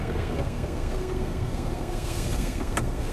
Concert Hall Silence Ambiance
A polite crowd making minute noises in an echoing concert hall. Made of multiple audio clips spliced together, in hopes that most transitions are seamless, and those that aren't can be easily edited. Taken with a black Sony IC recorder, at Boettcher Concert Hall with the Denver Young Artists Orchestra. God bless!
coughing, minimal, silence, background, concert-hall, ambiance, atmosphere, whispering, clear-throat, crowd